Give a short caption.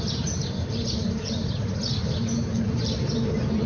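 Birds chirping, many short high calls throughout, over a steady low hum.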